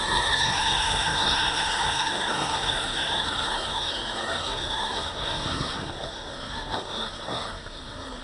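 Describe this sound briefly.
Small electric motor and geared track drive of a toy RC snowmobile whining as it crawls slowly over snow.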